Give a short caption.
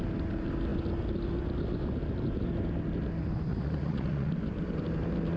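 Motorcycle engine running at fairly steady revs with small rises and falls in pitch, under a constant rush of wind noise.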